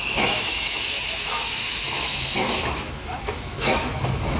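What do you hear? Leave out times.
Small steam tank locomotive hissing steam as it moves slowly on the turntable.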